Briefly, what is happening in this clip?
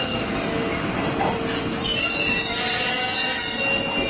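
JR 115 series electric multiple unit pulling out of the station: traction motors and wheels on the rails, growing louder as the cars run past, with the motor note rising as it picks up speed. Thin high-pitched tones come and go later as the last cars go by.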